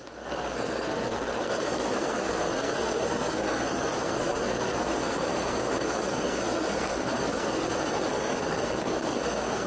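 Oxy-fuel torch lit with a brief click, then its flame burning with a steady rushing hiss from under half a second in, heating a seized, rusted bolt.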